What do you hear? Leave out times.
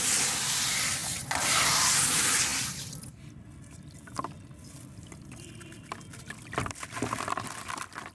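Wet sand-cement crumble scrunched and squished by hands in a shallow basin of water, a loud, dense gritty hiss.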